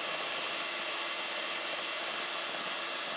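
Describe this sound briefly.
Electric hand mixer running steadily with a high motor whine, its beaters whipping cream in a stainless steel bowl; the cream is fluffy but not yet at peaks.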